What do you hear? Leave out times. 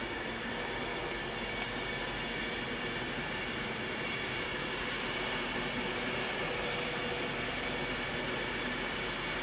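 Class 390 Pendolino electric train running past, a steady rumble overlaid with several sustained high whining tones.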